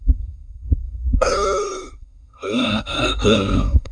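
A person's voice making two drawn-out wordless sounds, the first about one and a half seconds in with a slightly falling pitch, the second near the end. A few soft low bumps from toys being handled come before them.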